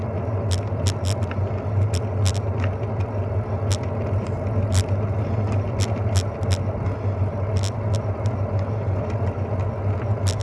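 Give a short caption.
A bicycle ridden on a paved street, heard from a camera on the bike: steady low road and wind noise.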